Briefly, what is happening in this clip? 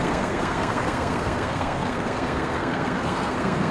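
Steady rushing noise of running water, like a stream.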